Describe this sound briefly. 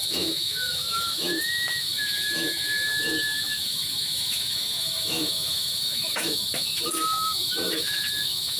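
Steady high-pitched drone of crickets or other insects.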